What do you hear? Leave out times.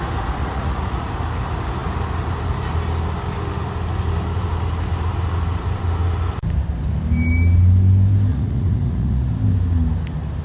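City bus engines running with a steady low hum.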